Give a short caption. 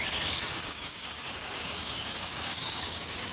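Several 1:8 scale electric RC racing cars' motors whining at high pitch, the whine rising and falling over and over as the cars accelerate out of corners and brake into them.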